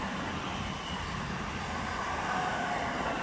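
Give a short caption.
An ETR 521 'Rock' double-deck electric multiple unit running through the station without stopping.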